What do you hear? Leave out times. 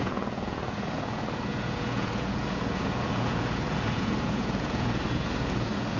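Eurocopter EC130 helicopter, turbine engine and rotor running steadily and loudly at close range as it hovers and lifts away from the pad.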